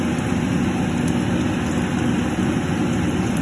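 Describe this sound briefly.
A steady low hum of kitchen background noise, with faint scattered ticks from the braising sauce simmering in the pan.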